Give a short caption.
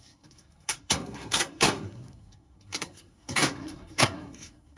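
Twin-wall plastic roof panels being pushed and slid into a greenhouse's metal frame: irregular scraping, rattling and knocking.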